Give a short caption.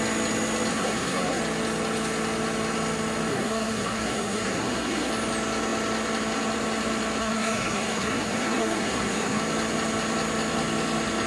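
Electric stainless steel spice pulverizer running while cumin seed is hand-fed into its hopper: a steady motor hum with several fixed whining tones and no change in speed.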